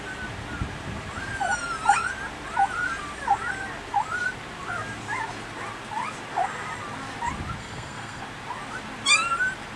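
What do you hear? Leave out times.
Newborn Gampr puppies squeaking and whimpering while they jostle to nurse.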